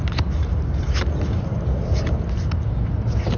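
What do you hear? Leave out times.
Pokémon trading cards being handled and flipped through by hand, a run of short papery clicks and slides as each card is moved, over a steady low rumble.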